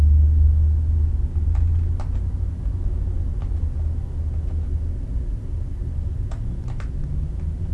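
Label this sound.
rumble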